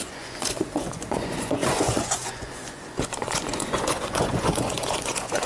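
Hands handling cardboard camera-box packaging and paper inserts: irregular rustling, scraping and small knocks of cardboard and paper.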